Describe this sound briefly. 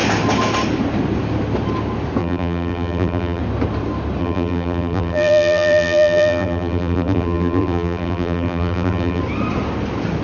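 Miniature railway train running, heard from an open passenger carriage: a steady rumble of wheels on the track with light clicks.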